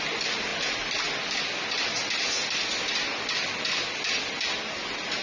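A hand beating a thick batter in a large steel pot, about three soft slaps a second as it works the mixture.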